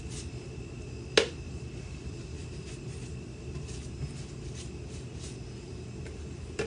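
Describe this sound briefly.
A paintbrush stroking thick chalk paint onto a wooden dresser drawer, faint scratchy strokes over a steady low hum.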